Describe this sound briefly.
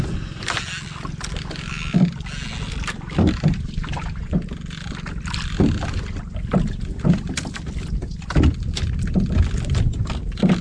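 Water slapping and knocking against the hull of a small wooden outrigger boat, with irregular sharp knocks over a steady low wind rumble on the microphone.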